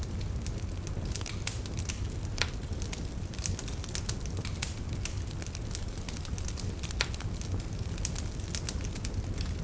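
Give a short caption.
Wood fire crackling: irregular sharp pops and snaps, a few louder than the rest, over a steady low rumble of burning.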